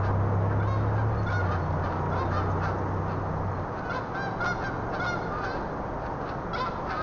Recorded at the trailhead for the Big Rivers Regional Trail. This spot overlooks the Minnesota River and is under the arrival path for runways 30L and 30R at Minneapolis/St Paul International Airport. Landing planes as well as wildlife and road noise from nearby I-494 can be heard.